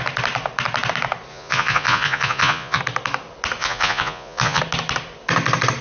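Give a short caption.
Typing on a Dareu A104PRO full-size mechanical keyboard, the earlier version with silicone dampening, fitted with Snow linear switches: fast runs of keystrokes broken by short pauses.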